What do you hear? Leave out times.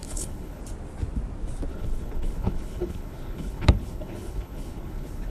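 Hands pressing and sliding along a plastic rear-window spoiler stuck onto a car's back glass.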